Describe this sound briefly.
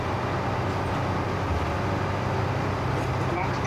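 Orion V transit bus heard from inside its cabin while under way.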